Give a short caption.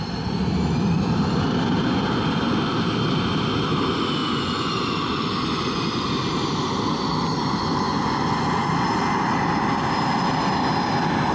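Twin jet engines of a Navy F/A-18F Super Hornet running as the jet taxis closer on the runway.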